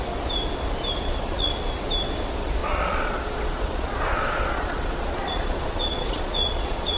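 Outdoor ambience of birds: a small bird chirping in a quick repeating series, and two lower cawing calls in the middle. Near the end a short, loud burst of noise cuts in over the steady background hiss.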